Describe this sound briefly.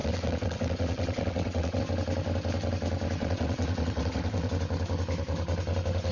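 ATV engine running steadily at low revs as the quad crawls through a tight trial section.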